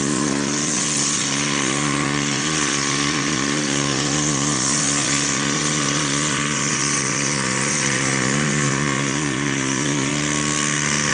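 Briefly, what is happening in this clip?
Farm tractor engine working steadily under heavy load, pulling a weight-transfer sled slowly down a pulling track, its pitch and loudness holding even throughout.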